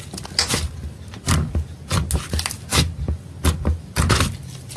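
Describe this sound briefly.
Slime being pressed, squeezed and kneaded by hand, giving irregular sticky clicks, pops and crackles.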